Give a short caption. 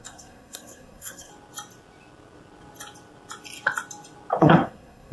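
Grooming scissors snipping the hair on a small dog's face.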